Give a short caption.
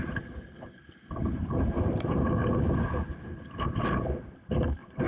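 Sea kayak being paddled.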